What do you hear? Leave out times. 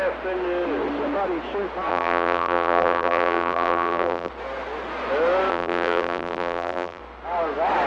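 CB radio receiver audio: faint, garbled voices of distant stations under a steady hiss of static.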